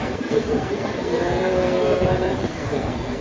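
Wind buffeting the microphone, a low uneven rumble, with faint voices in the background.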